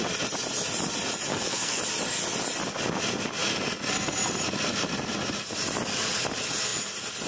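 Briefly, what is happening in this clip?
Motor-driven grinding wheel grinding the steel blade of a kukri knife: a continuous harsh rasping hiss of steel on the abrasive wheel.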